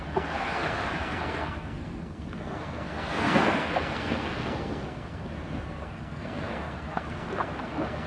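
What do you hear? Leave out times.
Calm Black Sea surf.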